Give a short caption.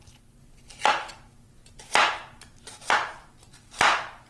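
Chef's knife slicing peeled yellow bell pepper into strips on a wooden cutting board.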